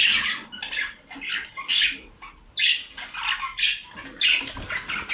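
Budgerigars chattering: short, scratchy squawks and chirps coming in irregular bursts, a few each second.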